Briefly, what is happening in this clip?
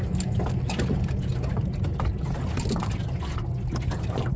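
Small boat's outboard motor running steadily with a low hum. Water slaps against the hull in short sharp knocks throughout.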